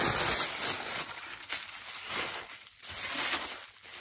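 White tissue paper crinkling and rustling as it is pulled off a wrapped cup, in several uneven surges, the loudest just after the start.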